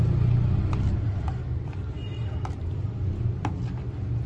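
A spoon clicking a few times against a plastic bowl while stirring chicken into a yogurt marinade, over a steady low rumble.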